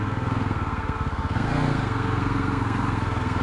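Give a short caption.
Motorcycle engine running under way, its exhaust pulsing evenly as the bike cruises, with the revs rising and easing with the throttle a couple of times.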